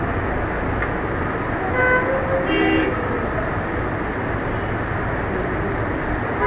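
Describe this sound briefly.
Steady background noise.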